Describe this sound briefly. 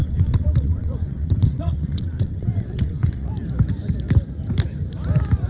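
Beach volleyball play: a scatter of sharp slaps of hands striking the ball.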